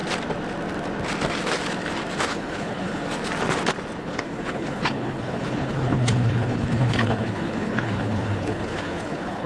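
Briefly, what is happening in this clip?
Steady hum of a parked car running with its windshield defrost on.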